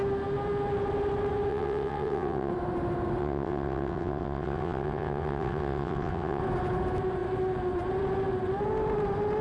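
Brushless motors and three-blade 7-inch props of an FPV quadcopter whining steadily as heard from the onboard camera, over a rough rush of wind. The pitch dips a little about two seconds in and climbs again near the end as the throttle changes.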